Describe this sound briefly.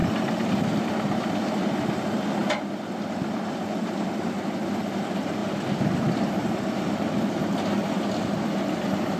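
Eschlböck Biber 84 wood chipper, driven by a Fendt 939 tractor, chipping a whole conifer fed in by its crane: a steady, dense grinding of the chipper with the tractor engine under load.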